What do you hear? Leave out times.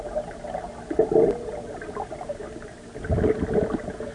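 Exhaled breath bubbling out of a scuba regulator underwater.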